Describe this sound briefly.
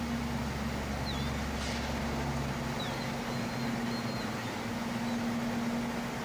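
Low, steady engine drone of the bulk carrier Redhead under way close by, a hum that swells and fades slowly over an even outdoor noise.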